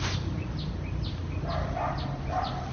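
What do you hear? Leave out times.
Small birds chirping.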